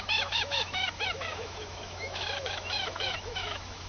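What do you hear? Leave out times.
African jacanas calling.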